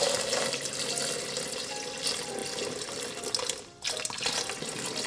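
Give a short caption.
Water boiling hard in a pot of chestnuts.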